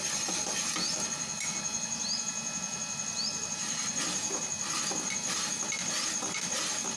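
Metal spoon stirring thin custard in a cooking pot, with small scrapes and clinks against the pot.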